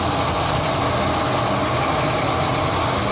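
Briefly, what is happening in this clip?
Small diesel shunting locomotive's engine running steadily with a low, even hum.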